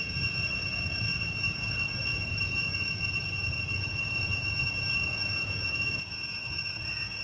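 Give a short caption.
A steady high-pitched whine with a fainter, higher tone above it runs unbroken over a low rumble.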